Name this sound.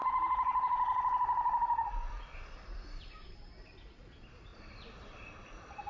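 animal call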